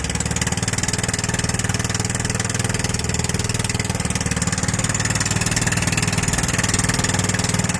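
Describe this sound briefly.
Small outrigger fishing boat's inboard engine running steadily at an even pace.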